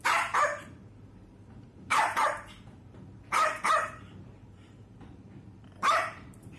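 Small white poodle barking: three quick double barks, then a single bark near the end.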